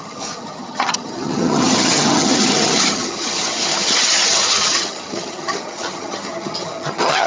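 Rubbing and rustling noise in two long swells, with a single sharp click shortly before the first and a brief louder burst near the end.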